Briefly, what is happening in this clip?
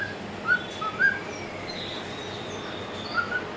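White-faced cockatiel whistling in two short phrases of quick, upward-flicking notes.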